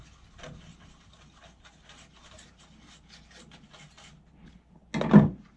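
Soft, rapid scratching and scrubbing of a small hand tool worked over a desktop computer's motherboard. About four and a half seconds in there is one brief, much louder handling noise.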